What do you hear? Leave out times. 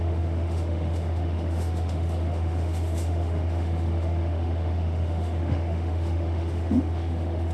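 A steady low hum runs on evenly, with a few soft ticks and crinkles from handling sheets of plastic nail stickers.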